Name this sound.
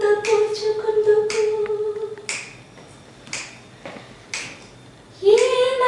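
singing voice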